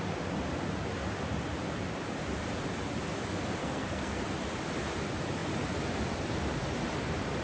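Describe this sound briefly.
Rough sea surf breaking and washing over rocks: a steady, unbroken rush of water noise.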